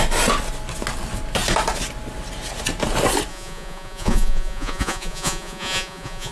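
Cardboard trading-card master box being opened and handled by hand: scattered scrapes and rustles of the lid and inner boxes, with a low thump a little under four and a half seconds in as a box is set down on the table.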